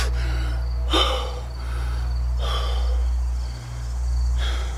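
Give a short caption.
A man's deep breaths through the mouth in a breathing exercise: four breaths.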